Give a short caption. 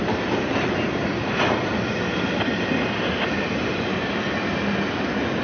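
Double-stack intermodal well cars rolling past.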